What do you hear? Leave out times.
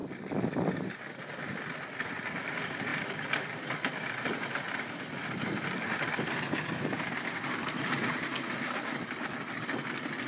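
Hard plastic wheels of children's ride-on pedal tractors rolling along a garden path while being towed, a steady rattling with many small clicks.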